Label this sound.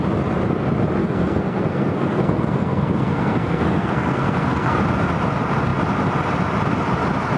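car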